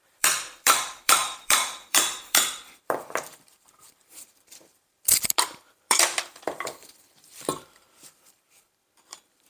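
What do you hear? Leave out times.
Hammer blows on a steel driver wedged between a Ford Transit rear hub and brake disc, knocking the hub out of the disc. Each blow rings metallically.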